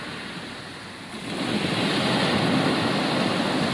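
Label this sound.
ocean waves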